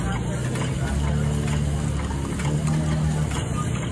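Steady low motor hum, with people talking over it.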